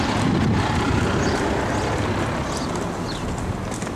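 Street traffic noise: the steady rush of a vehicle going by on the road.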